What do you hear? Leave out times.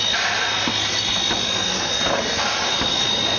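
The 1909 steam locomotive A428 rolling slowly past at close range.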